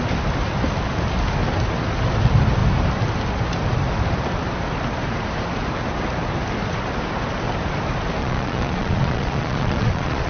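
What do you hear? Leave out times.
Steady rain, an even hiss, with a few soft low rumbles swelling and fading and a couple of faint clicks.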